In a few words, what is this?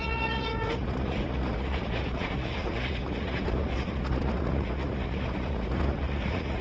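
train horn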